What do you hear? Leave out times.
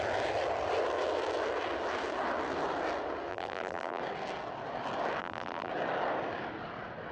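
The twin J79 turbojets of an F-4EJ Kai Phantom II at takeoff power. The jet noise is loud and crackling during the takeoff run and lift-off.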